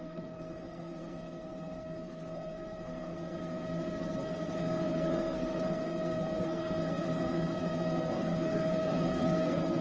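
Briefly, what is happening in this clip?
Bell 206 JetRanger helicopter's Allison turboshaft turbine and rotors running, heard inside the cabin: a steady whine made of several held tones over a rushing noise.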